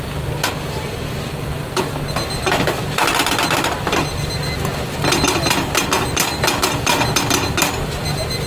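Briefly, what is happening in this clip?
Sharp clacking taps. A few single taps come first.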